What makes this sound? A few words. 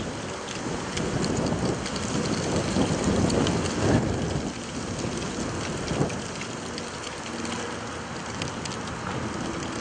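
street ambience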